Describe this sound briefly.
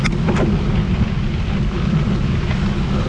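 Wind buffeting a GoPro action camera's microphone, with mountain-bike tyres rumbling over a gravel forest track. Scattered sharp clicks and rattles from the bike run through it.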